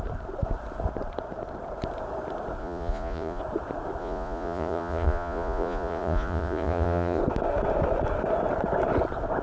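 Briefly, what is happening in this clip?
Muffled water noise picked up by a camera held underwater.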